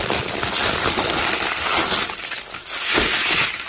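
Clear plastic packaging crinkling and crackling as strings of diamond painting drill packets are pulled from their plastic sleeve, in irregular crackles with a louder one about three seconds in.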